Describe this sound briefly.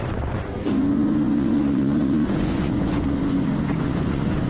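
Dirt bike engines at speed.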